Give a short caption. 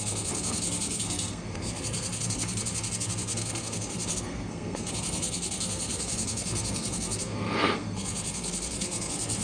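Hand wet-sanding an oxidised vulcanite pipe stem with 600-grit paper, taking off the oxidation.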